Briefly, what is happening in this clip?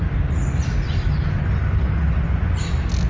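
Flock of monk parakeets giving harsh, scratchy squawks, scattered throughout.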